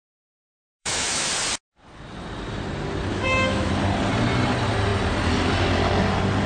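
A short burst of static hiss about half a second in, then road traffic fading in: the steady running of slow, queued cars, with a brief car horn toot partway through.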